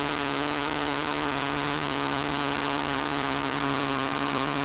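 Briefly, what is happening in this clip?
Vehicle engine running loud and steady while driving on a gravel road.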